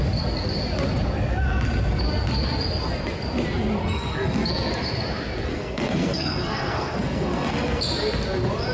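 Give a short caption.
Indoor basketball game: a ball bouncing repeatedly on the court and short high sneaker squeaks, over a constant murmur of players' and spectators' voices.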